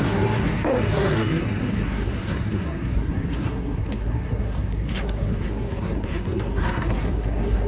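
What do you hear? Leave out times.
Steady low rumble of outdoor road traffic, with a few short clicks and rustles as cord is pulled tight around a cardboard box on a bicycle's rear rack.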